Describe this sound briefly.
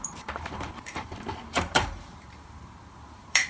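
Scattered small clicks and rattles of a screwdriver and screws as the Juno-106's voice circuit board is unscrewed and lifted out.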